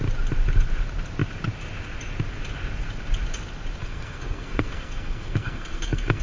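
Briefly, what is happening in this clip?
Downhill mountain bike riding over a rough dirt and stone trail: a steady low rumble of the tyres on the ground, with frequent sharp clicks and rattles from stones and the bike's parts.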